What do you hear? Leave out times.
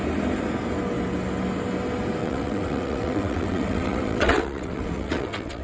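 Front-loader garbage truck's hydraulic forks lifting a commercial dumpster over the cab.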